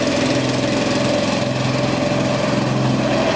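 Small petrol engine of a garden machine running steadily at a constant speed.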